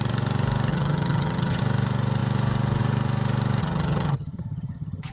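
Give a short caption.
Small engine of a portable water pump running loud and steady with a fast, even firing rhythm while pumping water up through its suction hose.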